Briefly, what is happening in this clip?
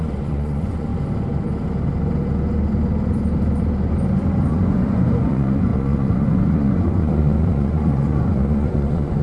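City bus engine running and tyres on the road, heard from inside the passenger cabin while the bus drives.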